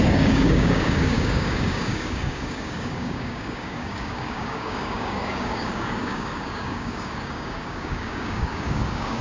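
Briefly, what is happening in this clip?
A van driving past close by.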